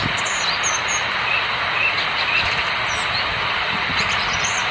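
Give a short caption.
Outdoor ambience.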